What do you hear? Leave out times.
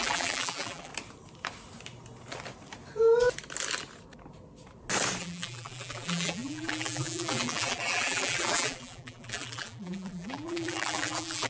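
Paper takeout bag rustling and crinkling as it is handled and opened and paper-wrapped burgers are pulled out, with clicks and knocks from the handling.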